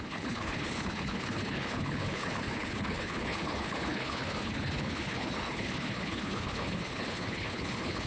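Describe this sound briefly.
Heavy truck diesel engine running steadily while a multi-axle low-loader trailer is manoeuvred.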